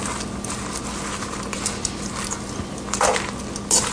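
Metal tongs tossing a spinach and red onion salad in a stainless steel bowl: a few faint ticks, then two sharp clinks of the tongs against the bowl near the end.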